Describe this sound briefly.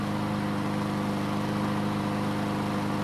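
Yard Machines push mower's small four-stroke engine pull-started while hot.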